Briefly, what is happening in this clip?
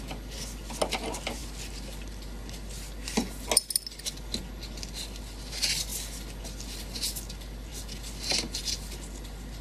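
Scattered light metallic clicks and scrapes as a nut is undone from a pillar of a brass Japanese 40-day wall clock movement.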